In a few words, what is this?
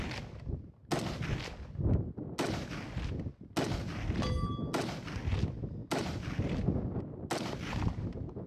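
rifle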